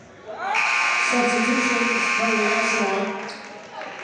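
Gymnasium scoreboard buzzer sounding loudly for about two seconds, starting under a second in and cutting off around the three-second mark, with voices over it.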